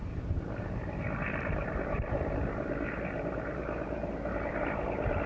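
A motor vehicle's engine running, coming in about half a second in and growing a little louder, over a low rumble with a few thumps.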